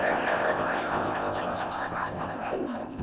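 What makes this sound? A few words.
laughter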